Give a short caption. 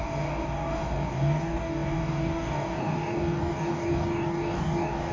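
Tractor engine running steadily under load, with a steady whine over a low rumble, as its front-end loader pushes a stuck truck out of mud.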